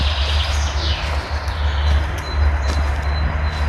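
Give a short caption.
Exhibition-hall background noise: a steady low hum with scattered footsteps and knocks.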